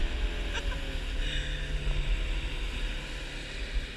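Outboard motor running steadily as the boat moves across the water, with wind buffeting the microphone and water rushing along the hull.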